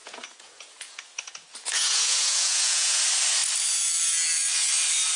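A few faint clicks, then about two seconds in an angle grinder starts up with a rising whine and grinds down a weld bead on a steel square-tube corner, loud and steady.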